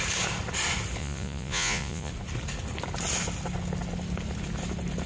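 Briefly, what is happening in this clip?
A metal spoon stirring broth in a steel wok, with about half a dozen short scraping, sloshing strokes. A wood fire under the wok crackles faintly.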